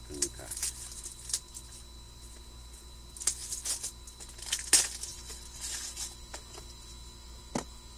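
Trading cards and plastic card holders handled on a table: scattered light clicks and rustles, the sharpest about five seconds in and another near the end, over a steady electrical hum.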